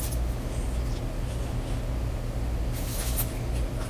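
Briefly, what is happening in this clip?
Hands and a fork working pie-crust dough on parchment paper: faint scratching and scattered light taps over a steady low hum.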